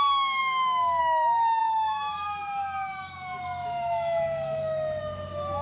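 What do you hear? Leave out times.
Several fire truck sirens sounding together.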